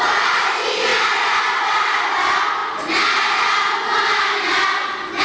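A large crowd of children shouting in unison as they make the sign of the cross and recite its words in Swahili, with a short break near the middle.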